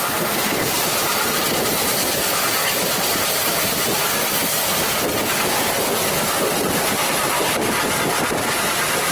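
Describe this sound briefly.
Passenger train coach running at speed, heard from inside the coach: a steady rumbling run with the wheels clicking over rail joints. There is no horn.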